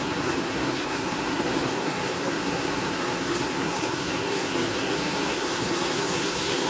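Paksiw of roast chicken simmering in a frying pan: a steady hiss of boiling liquid.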